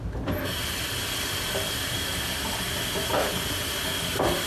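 Steady hiss of running water, switched on about half a second in and cut off near the end, with a couple of short knocks.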